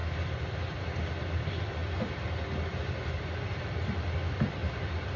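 Red wine sauce simmering in a frying pan while a wooden spoon stirs it, with a couple of light knocks of the spoon against the pan, over a steady low hum.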